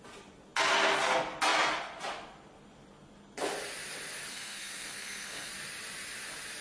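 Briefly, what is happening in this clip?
Formed metal fittings knocking and clattering as they are handled on the finishing machine's fixture.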